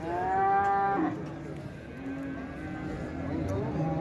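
Cattle mooing at a livestock market. One loud moo lasts about a second at the start, rising at its onset and then holding. Another moo begins near the end.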